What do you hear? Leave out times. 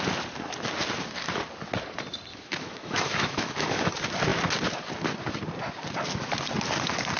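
An axe chopping down into packed snow and ice. There are two sharp knocks.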